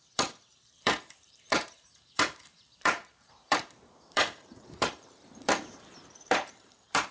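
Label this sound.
knife chopping wood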